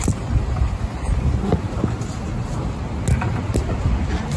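Swing chains and hangers clicking with the swinging, a sharp click roughly every second and a half, over a low rumble of moving air on the microphone.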